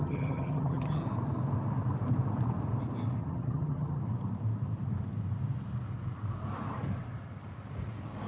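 Car cabin noise while driving: a steady low drone of engine and tyres on the road, heard from inside the moving car.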